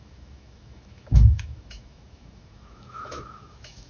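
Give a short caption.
Scattered light clicks and knocks as a motorcycle's front brake lever is pumped to build pressure in the caliper.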